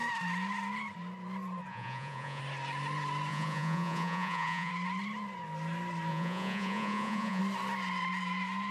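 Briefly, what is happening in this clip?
R32 Nissan Skyline with an RB30DET turbocharged straight-six doing donuts, its rear tyres screeching steadily as they spin.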